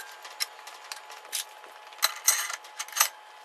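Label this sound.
cutting torch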